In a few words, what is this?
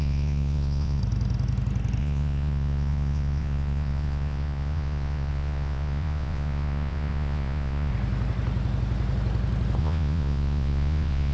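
motorcycle engine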